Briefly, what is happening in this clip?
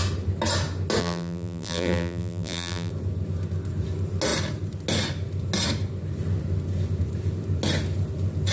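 Metal spatula scraping and clanking against a metal wok while fried rice is stir-fried and tossed.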